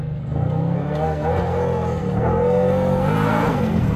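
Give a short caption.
Trophy truck engines revving hard as the race trucks pass at speed, the engine pitch rising and falling through throttle and gear changes.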